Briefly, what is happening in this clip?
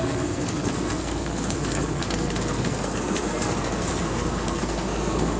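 City street traffic noise.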